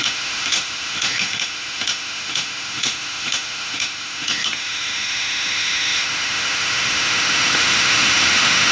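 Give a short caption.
Failed 2 TB hard drive running with its cover off.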